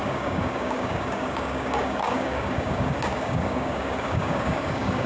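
A few light plastic clicks and knocks about one and a half to three seconds in, as a blade insert of a plastic manual vegetable chipper is handled and set into its clear plastic container, over a steady hiss.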